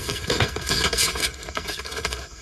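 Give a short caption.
Paper budget envelopes and banknotes being handled.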